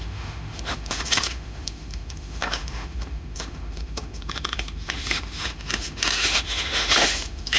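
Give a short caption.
Clear plastic envelopes and pages of a ring budget binder crinkling and rustling as they are handled, with scattered light clicks and taps.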